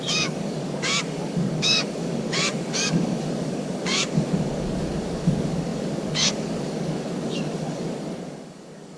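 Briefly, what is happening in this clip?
Barred warbler calls at its nest.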